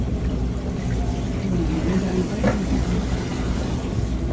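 Steady low hum under an even rushing noise that holds without pauses.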